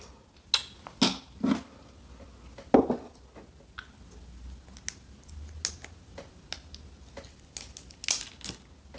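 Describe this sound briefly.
Boiled snow crab leg shells being cracked and snapped apart by hand: a series of sharp, separate cracks.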